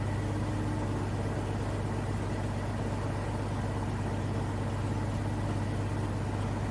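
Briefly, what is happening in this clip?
Zlín Z-42 light aircraft's six-cylinder Avia M 137 piston engine and propeller running at a constant speed, a steady low drone.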